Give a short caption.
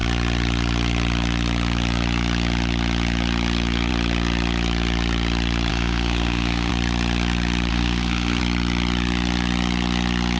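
Swaraj 855 FE tractor's three-cylinder diesel engine running hard at a steady pitch while pulling two disc harrows through soil under heavy load.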